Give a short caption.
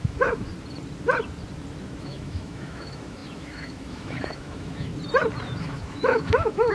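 Short, yelping animal calls come in scattered groups, each one brief. A faint high chirp repeats at an even pace behind them.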